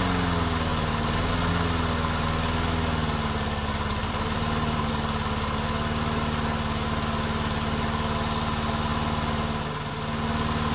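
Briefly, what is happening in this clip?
Hayter Ranger 53 lawnmower's petrol engine catching on the pull cord and running steadily.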